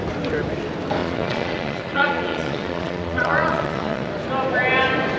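Several short, high-pitched shouts from people at the side of a wrestling mat, echoing in a gym, with a single sharp thump about two seconds in.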